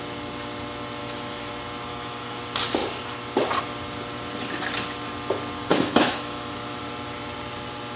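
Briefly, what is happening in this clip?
Steady electrical hum made of several fixed tones, with a few sharp knocks and a couple of louder rustling bursts from wiring hardware being handled.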